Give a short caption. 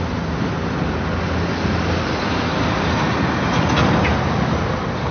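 Close-up city street traffic: a steady wash of vehicle engines and tyres with a low engine hum underneath.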